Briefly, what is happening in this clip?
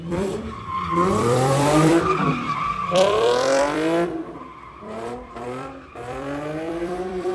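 A car doing donuts, its tyres squealing and skidding on the pavement. The engine revs up and down again and again.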